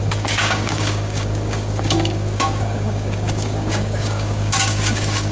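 An iron bar clinking and scraping against hot charcoal and slag at the mouth of a clay bloomery furnace, in a few sharp clicks and crackles, over a steady low hum.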